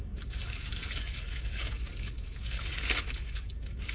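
Car engine idling, heard as a steady low rumble inside the cabin, with the crinkle of a paper sandwich wrapper about three seconds in.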